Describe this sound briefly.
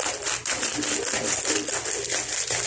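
Plastic bubble wrap crinkling and crackling in irregular bursts as it is handled and cut open with scissors.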